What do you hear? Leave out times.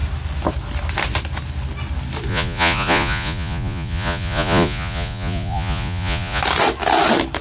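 Bubble wrap crinkling and rustling in irregular crackles as it is handled and pulled off a cardboard box.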